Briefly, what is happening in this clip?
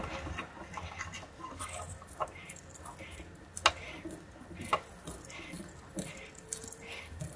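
Victorinox Swiss Army knife tools being worked by hand.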